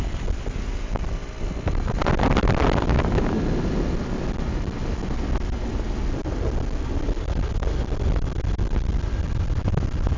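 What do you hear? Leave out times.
Heavy wind buffeting a camera microphone on a moving motor scooter, over the scooter's engine running along the road.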